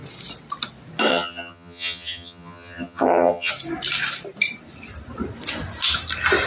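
Eating sounds: food being handled on a plate, with scattered clinks and wet squelches, and chewing. The two loudest sounds come about a second in and about three seconds in.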